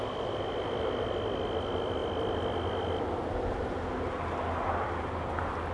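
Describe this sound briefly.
Meadow ambience.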